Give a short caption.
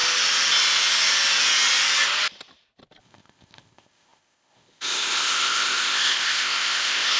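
Angle grinder with a cut-off disc cutting through square steel tubing.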